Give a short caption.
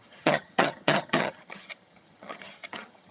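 Kitchen knife chopping nuts and dried apricots on a tabletop.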